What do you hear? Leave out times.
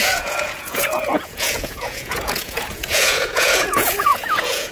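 Chickens clucking as they feed on scattered corn.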